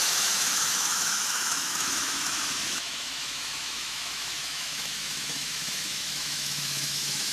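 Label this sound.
model train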